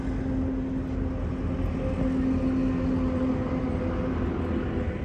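Steady road noise inside a moving car: a low rumble of engine and tyres with a steady hum.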